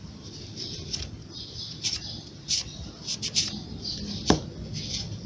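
Cotton cloth rubbing and wiping a rusty metal tool after its vinegar soak, loosening the rust: a run of short scratchy rubs, with one sharp click just before four and a half seconds in.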